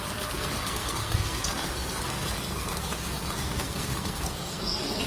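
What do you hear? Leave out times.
Large-scale model electric trains running on garden railway track.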